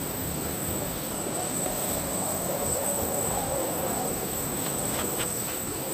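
Steady high-pitched drone of insects over a constant forest hiss, with a few faint ticks about four and a half seconds in.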